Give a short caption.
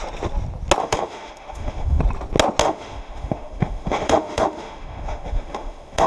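Pistol shots fired in quick pairs.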